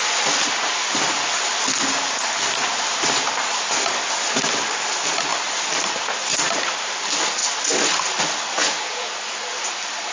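Footsteps on the gravel- and twig-strewn floor of a small stone tunnel: irregular crunches and scuffs, with a sharper click about one and a half seconds in and more close together toward the end.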